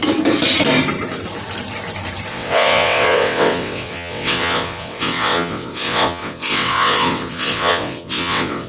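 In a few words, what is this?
spatula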